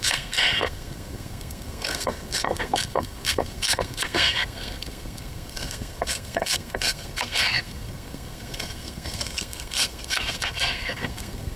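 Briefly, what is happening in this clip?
Knife slicing a lemon on a wooden cutting board.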